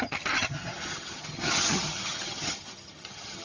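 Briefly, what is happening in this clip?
A long-handled hand hoe scraping dung and leaf litter off a dirt cowshed floor. It comes as several irregular, noisy scraping strokes with rustling between them.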